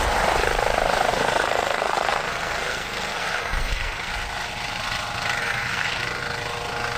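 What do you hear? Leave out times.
Airbus Helicopters EC135 P2 (H135), a twin-turbine helicopter with a Fenestron tail rotor, hovering low and air-taxiing: continuous rotor and turbine noise with a steady whine.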